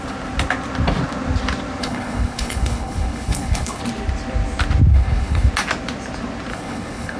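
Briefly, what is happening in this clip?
Scattered clicks and taps as a phone case's packaging is opened and handled.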